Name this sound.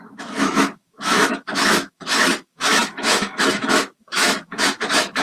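paint scraping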